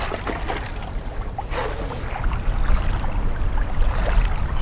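Wind buffeting the microphone, a low rumble that grows louder about halfway through, with a few light clicks near the end.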